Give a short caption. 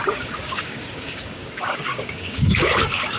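Grass leaves and an orange nylon mesh net rustling as they are handled.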